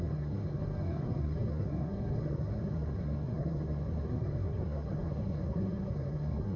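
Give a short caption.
Inside the cab of a Peterbilt 579 semi truck at highway cruise: a steady low engine drone with road noise.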